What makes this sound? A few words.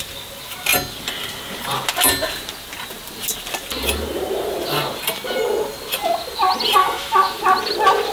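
fowl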